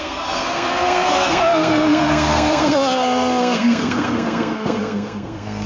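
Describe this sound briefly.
Racing cars at full throttle on a hillclimb, one after another.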